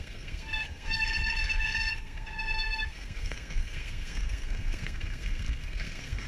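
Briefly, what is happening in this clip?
Mountain bike riding down a rough forest dirt trail: tyres rolling over gravel and the bike rattling with frequent knocks over bumps, with wind rumbling on the microphone.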